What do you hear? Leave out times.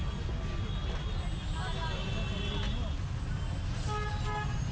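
Busy street ambience.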